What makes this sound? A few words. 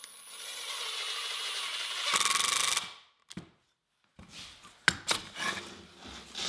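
cordless drill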